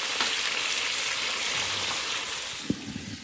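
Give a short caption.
Rabbit and tomatoes frying in a black cauldron with a steady sizzle, stirred with a long wooden spatula.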